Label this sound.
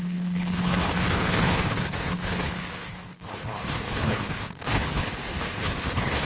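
microphone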